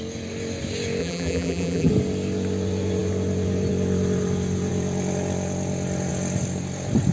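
A motor engine running at a steady, even pitch, a low hum with several overtones that stops about six and a half seconds in. A brief rustle comes about one and a half seconds in, and more rustling near the end.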